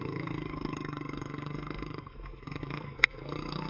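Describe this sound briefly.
Small off-road motorbike engine under way.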